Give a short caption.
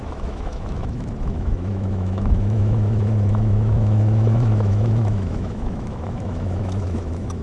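Off-road vehicle driving.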